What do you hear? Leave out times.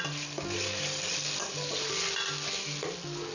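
Spatula stirring pumpkin pieces in a stainless-steel kadai, knocking irregularly against the pan, over the steady sizzle of the mustard-and-poppy-seed paste frying in mustard oil.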